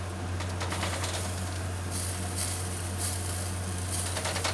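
Chicken pieces sizzling on a charcoal grill grate as oil is brushed on, the hiss and crackle growing from about two seconds in as oil drips onto the hot coals. Under it runs a steady low hum.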